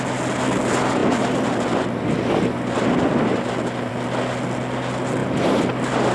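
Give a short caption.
Motorbike engine running at a steady cruising speed, its hum holding one pitch, with wind buffeting the microphone in gusts that come and go.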